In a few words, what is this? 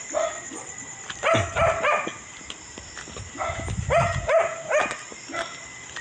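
dog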